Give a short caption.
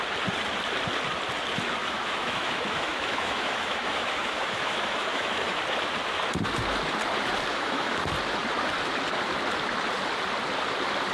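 Small woodland stream flowing, a steady rush of running water.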